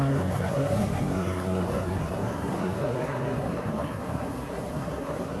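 A held keyboard chord fades out over the first two seconds, giving way to a steady, loud rushing noise with no tune.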